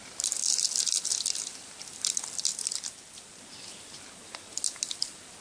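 Eastern gray squirrel crunching bird seed close to the microphone. The sound comes in three bouts of quick, sharp crunches and clicks; the first, about half a second in, is the loudest.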